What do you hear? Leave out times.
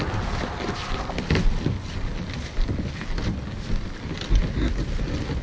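Wind buffeting the microphone, with irregular crunches and scrapes as the Ultraskiff 360 round boat's hull rolls on its edge over sand and gravel and feet shuffle alongside.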